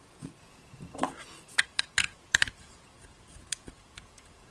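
Sharp plastic clicks and taps from handling a plastic toy sonic screwdriver as its detachable bottom section is fitted back onto the body. There is a quick run of clicks about two seconds in, then a few single ones.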